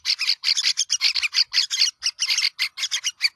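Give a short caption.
Two hand-reared fledgling songbirds giving begging calls, gaping for food.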